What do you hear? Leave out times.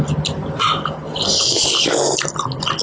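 Close-up eating sounds from a mukbang of seblak (soupy spicy noodles): chewing and slurping of the noodles and wet mouth clicks, with metal spoons and forks ticking and scraping against a glass baking dish.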